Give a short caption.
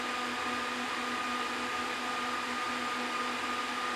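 Steady fan hum from equipment cooling in a telecom rack.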